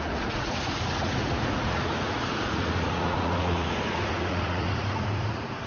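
Motor vehicle passing on a wet, slushy road: tyre hiss swells and fades over a few seconds, over a low engine drone that stops about five seconds in.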